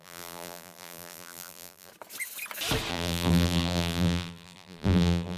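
A large cardboard shipping box rubbing and scraping as it is lifted off styrofoam packing, louder about three seconds in, then a single loud thud about five seconds in as the heavy box comes down.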